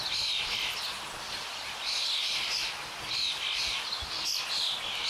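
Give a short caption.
Small birds chirping.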